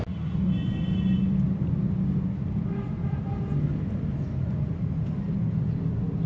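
Steady low rumble of street traffic and engines, with faint high tones about half a second in and again around two and a half seconds in. At the very start, a fraction of a second of hot oil sizzling ends in an abrupt cut.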